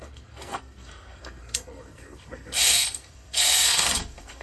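Ratchet wrench clicking in two short bursts about three and four seconds in, with a few lighter metal tool clicks before.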